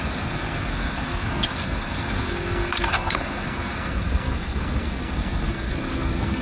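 Small forest creek trickling steadily, with a few light clicks from handling camp gear about two and a half seconds in and again near the end.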